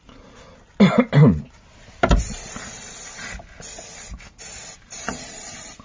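Aerosol silicone spray hissing onto rubber air-suspension bellows in four bursts with short gaps, then cutting off abruptly. Just before the spraying, about half a second in, come two short, loud calls, each falling in pitch.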